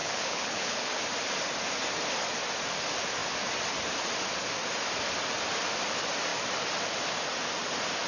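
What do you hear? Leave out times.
Waterfall water rushing over rock.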